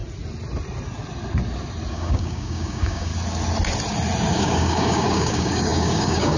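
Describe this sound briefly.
Baby octopus sizzling on the grate of a gas barbecue grill.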